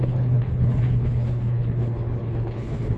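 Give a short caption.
Engine and road noise inside a moving car's cabin.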